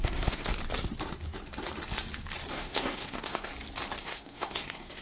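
Plastic shrink-wrap film being peeled off a CD package, crinkling and crackling in quick irregular clicks.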